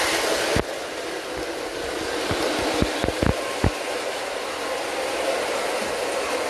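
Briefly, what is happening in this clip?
Lionel 646 steam locomotive pulling a 2046W whistling tender on O gauge tinplate track.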